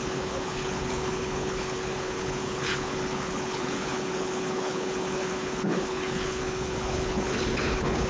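Steady churning of water and hum of paddle aerators running in a prawn pond, with one constant tone under the noise. A brief sharp sound stands out about five and a half seconds in.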